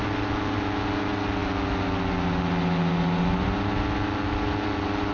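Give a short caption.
Paramotor engine and propeller running steadily in flight.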